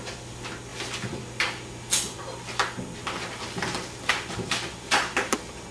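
Irregular footfalls and knocks from people moving about on a hardwood floor, over a low steady hum.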